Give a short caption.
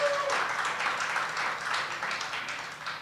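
Small audience clapping.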